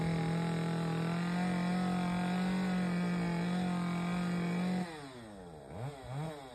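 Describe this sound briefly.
Chainsaw cutting into the old frond bases at the crown of a Canary Island date palm.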